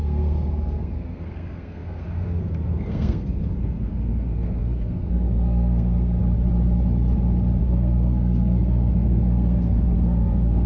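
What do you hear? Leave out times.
Truck engine heard from inside the cab, pulling up a steep hill that is hard going for trucks.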